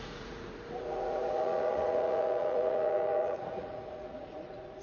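Ōigawa Railway steam locomotive's whistle blowing: a single tone that swells into a long chord of several notes, held for about two and a half seconds, then stopping about three seconds in with its sound fading away, over a steady rushing background.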